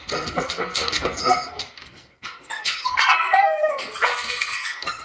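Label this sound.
dog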